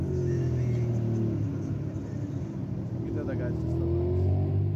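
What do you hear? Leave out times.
Cars accelerating hard past one after another, engines revving.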